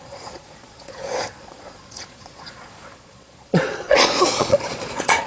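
A woman chewing a mouthful of noodles, faint and quiet. About three and a half seconds in she breaks into a loud fit of coughing and sputtering.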